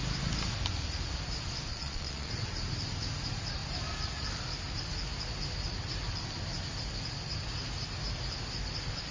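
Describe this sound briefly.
Insects trilling steadily in a fast, even pulse over a low outdoor rumble.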